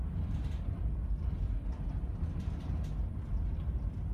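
Towboat's diesel engines running steadily under way, a constant low rumble heard from inside the pilothouse.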